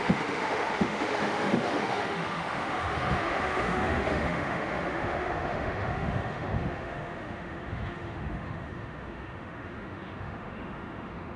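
A South Western Railway Desiro electric multiple unit passes through and runs away. Its wheels clatter over the rails at first, and the rumble fades steadily as it recedes.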